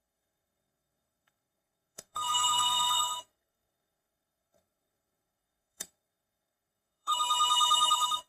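Sanyo AD400 landline telephone ringing with an incoming call: two trilling rings about a second long, roughly five seconds apart, each preceded by a short click.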